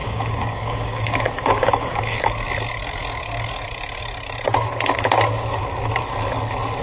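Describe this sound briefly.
Cyclocross bike ridden over rough ground.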